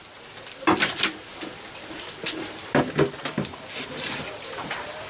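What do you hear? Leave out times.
Small hammer tapping steel track pins through cork underlay into a wooden baseboard.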